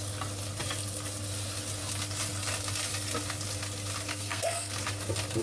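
Sausage, onions and rice sizzling in a nonstick frying pan while a wooden spatula stirs, with scattered knocks and scrapes of the spatula against the pan, the sharpest about four and a half seconds in.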